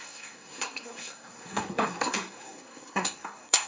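Metal tongs clinking and scraping against a ceramic bowl and a metal wok as leafy greens are pushed from the bowl into the pan. A series of short clatters, busiest around the middle, with one sharp clink near the end the loudest.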